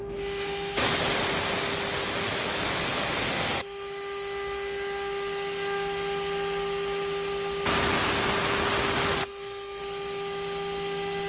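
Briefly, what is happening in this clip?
CNC rotary die-board router spindle running at a steady high whine while its bit cuts into a curved plywood die board.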